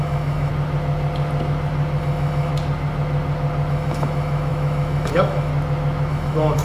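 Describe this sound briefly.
Engine running steadily while out of the vehicle, hung from an engine crane: an even low, pulsing run at idle.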